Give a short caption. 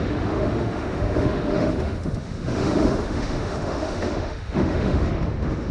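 Wind rushing over the microphone of a body-worn camera on a fast downhill run, mixed with the hiss of snow sliding under the rider. The noise is steady.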